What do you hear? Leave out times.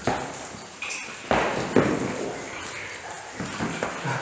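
Boots knocking and scraping on a thick, slippery ice floor.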